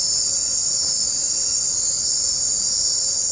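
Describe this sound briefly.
Dense chorus of night insects: a steady high shrill with a higher, rapidly pulsing chirp above it.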